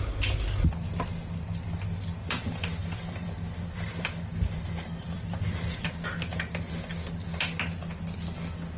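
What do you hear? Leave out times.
Lemon halves twisted by hand on a plastic manual citrus reamer over its jug: soft wet squishing and rubbing, with a few sharp plastic clicks and knocks.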